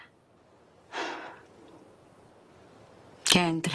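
A woman sighing: a breathy exhale at the start, then a longer, heavier sigh about a second in. Near the end comes a brief voiced sound.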